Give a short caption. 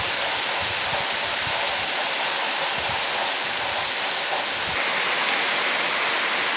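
Heavy rain falling steadily on trees, leaves and muddy ground, a dense even hiss.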